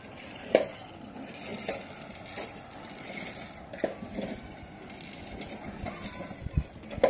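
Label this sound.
firewood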